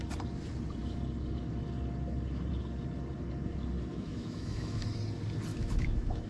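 A boat motor running with a steady low hum over a rumble, with a few light clicks; the rumble grows louder near the end.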